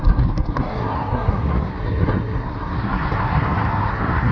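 Wind buffeting a chest-mounted action camera's microphone while riding a mountain bike on a road, with a few rattling clicks in the first second and a steady rush of tyre and traffic noise from about a second in.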